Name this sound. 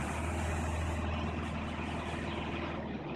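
excavator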